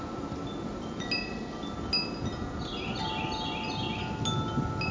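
Wind chimes ringing: several clear metallic tones struck at uneven moments that ring on and overlap, with a quick run of high notes near the middle.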